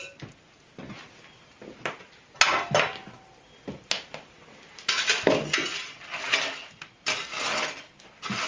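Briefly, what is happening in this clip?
Cast iron pot and iron hearth tools clanking and scraping irregularly as coals are raked in an open fireplace.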